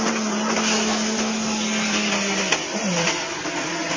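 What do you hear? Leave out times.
Heavy tipper truck's engine running steadily with a whine while its raised bed tips a load of gravel.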